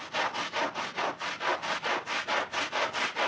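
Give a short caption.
A stiff-bristled hand scrub brush scrubbing a wet, soapy rug pile in rapid back-and-forth strokes. The strokes stop briefly a few times.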